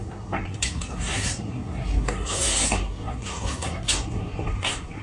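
Close-up eating sounds: chewing and mouth smacking over a mouthful of rice and curry, with scattered sharp clicks and a short hissy sound about two and a half seconds in.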